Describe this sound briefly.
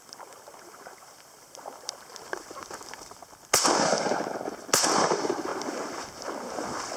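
Heavy rain: single drops tap sharply and irregularly on the camera and rain gear over a faint hiss.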